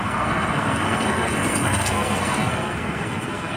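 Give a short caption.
City street traffic: cars and auto-rickshaws running past.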